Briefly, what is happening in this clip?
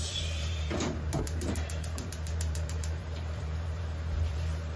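Boiled spaghetti tipped from a plastic colander into a frying pan.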